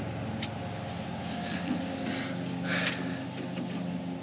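A steady low mechanical hum, with a few brief faint scuffs and rustles over it.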